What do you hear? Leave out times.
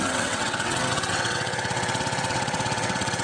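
Medusa T951 two-stroke portable petrol generator being pull-started by its recoil cord.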